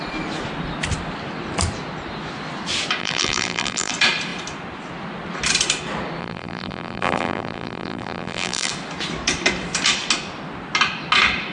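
Sharp metal clicks and clinks of a hand wrench working the clamping bolts on a propeller hub, coming in short runs of several quick clicks with pauses between.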